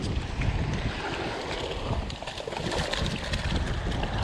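Strong wind buffeting the microphone in uneven low gusts, with surf washing on the beach behind it.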